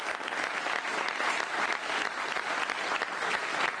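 Studio audience applauding: many people clapping together at a steady level, welcoming a guest.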